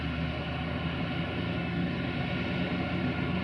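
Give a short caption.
M62 (class 628) diesel locomotive's two-stroke V12 engine running while the locomotive shunts.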